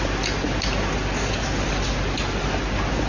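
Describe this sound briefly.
Close-miked chewing of a mouthful of noodles: about six sharp, wet mouth clicks and smacks at irregular intervals, over a steady low hum.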